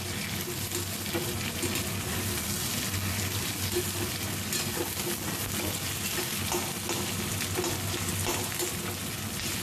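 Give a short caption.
Onion chunks and chopped garlic sizzling in hot oil in a steel kadai, a steady frying hiss. A perforated steel spatula stirs them, scraping and clicking against the pan now and then.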